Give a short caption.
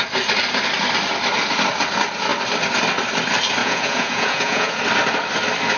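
Dump truck's engine running under load as its front plow blade scrapes and pushes through dirt, a steady rushing noise.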